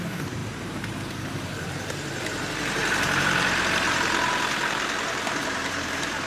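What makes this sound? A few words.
truck engine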